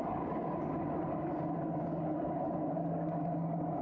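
Madrid Metro Line 3 train running at speed through a tunnel, heard from inside the carriage: a loud, steady rumble of wheels on rails. A steady low tone comes in about one and a half seconds in and holds.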